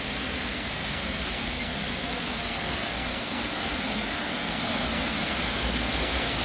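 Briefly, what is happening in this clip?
Indoor artificial waterfall pouring, a steady loud rushing of falling water that grows gradually louder as it is approached.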